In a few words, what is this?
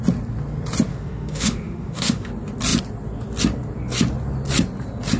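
knife chopping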